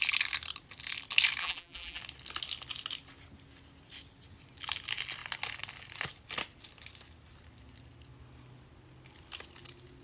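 Special-effects wound makeup being peeled off the skin of the face by hand: crackling, tearing sounds in bursts, a long one at the start, another about five seconds in, and a short one near the end.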